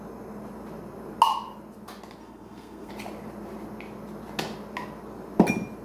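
A few separate sharp clicks and taps from a metal teaspoon and the baking powder tin and its lid. The first click, about a second in, rings briefly, and the loudest comes near the end. A faint steady hum runs underneath.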